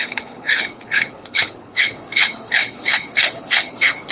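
Threaded C-mount to 1.25" filter adapter being screwed by hand onto the eVscope's camera mount at the centre of the spider, its threads clicking in an even run of about three clicks a second.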